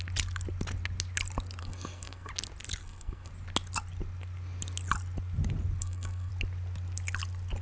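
Close-miked wet mouth sounds: irregular lip smacks, tongue clicks and sucking noises, over a steady low hum.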